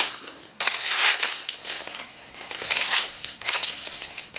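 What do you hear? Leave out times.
Gift wrapping paper being torn and crumpled as a present is unwrapped, in irregular bursts of rustling and tearing with short pauses between.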